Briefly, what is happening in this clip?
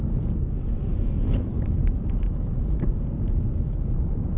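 A car driving: steady low rumble of road and engine noise, with faint scattered ticks.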